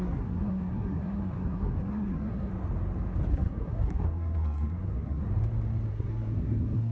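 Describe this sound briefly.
Turbocharged Peugeot 106 GTI engine heard from inside the cabin, pulling hard on low wastegate boost of about 0.4 bar.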